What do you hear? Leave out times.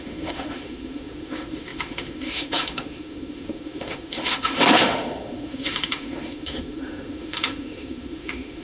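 Small scattered clicks and taps of gloved hands working stuck fuel injectors and the fuel rail on a Mustang engine.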